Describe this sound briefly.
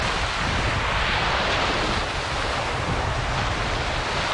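Small sea waves breaking and washing up over sand at the water's edge.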